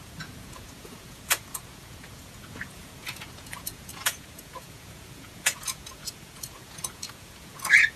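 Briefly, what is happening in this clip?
Pet parrots at a water bowl.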